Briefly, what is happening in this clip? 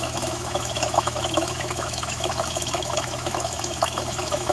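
Water running from a corrugated hose into a pond, a steady splashing trickle with many small bubbling clicks.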